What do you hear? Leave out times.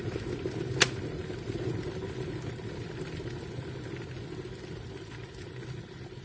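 Stainless-steel electric kettle boiling hard: a steady bubbling noise.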